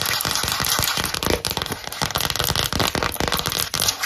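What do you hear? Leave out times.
Long acrylic fingernails tapping fast and scratching on phone cases: rapid trains of clicks in bursts separated by short pauses.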